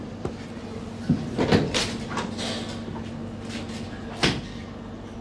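A few scattered light knocks and clicks, two close together about one and a half seconds in and another about four seconds in, over a steady low hum.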